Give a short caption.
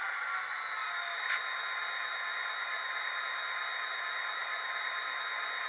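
Onboard sound decoder of an HO-scale Intermountain CN SD40-2W model locomotive playing EMD diesel engine sound through its small speaker.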